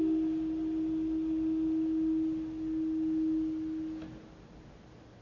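Saxophone holding one soft, nearly pure note that slowly fades and stops about four seconds in, with a faint click as it ends.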